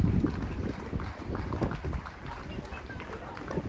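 Footsteps on a concrete path, with people's voices close by and an outdoor park hum.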